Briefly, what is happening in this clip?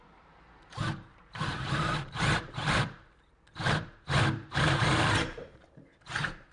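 Cordless drill with a 5/8-inch bit boring into a metal front door. After a few faint clicks.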